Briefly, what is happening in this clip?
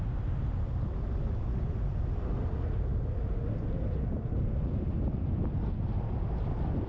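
Steady rumble of wind and road noise from a moving car, with wind buffeting the microphone.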